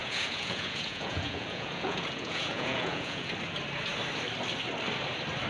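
Steady hiss of falling or splashing water, with a few short knocks scattered through it.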